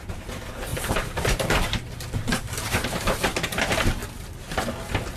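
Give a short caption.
Paper and plastic packaging rustling and crinkling in quick irregular crackles as a parcel is opened by hand.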